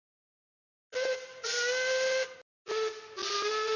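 Two blasts on a steam locomotive whistle, each about a second and a half long, the second following shortly after the first. Each is a steady pitched note with a breathy hiss of steam.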